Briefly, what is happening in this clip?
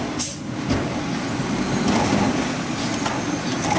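Automated side-loader garbage truck collecting curbside carts: the diesel engine and hydraulic arm run steadily, broken by repeated sharp thumps and clatter as carts are lifted and dumped, and by hisses of the air brakes as the truck stops and starts.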